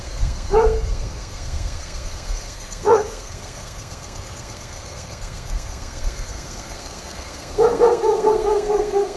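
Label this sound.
dog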